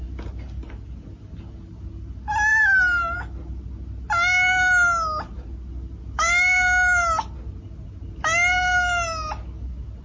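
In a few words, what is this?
cat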